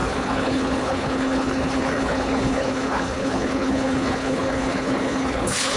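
TTC T1 subway train standing at the platform with its equipment running: a steady hum with a constant low tone. A short hiss comes near the end.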